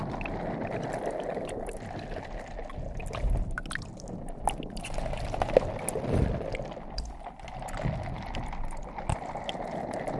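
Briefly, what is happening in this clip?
Slime being squished and kneaded: a continuous, irregular wet squelching with many small pops and clicks.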